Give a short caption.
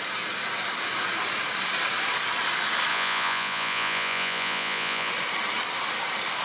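OO-gauge model trains running on the layout's track.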